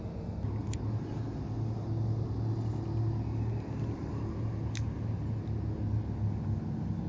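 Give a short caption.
A steady low mechanical hum, like a motor running.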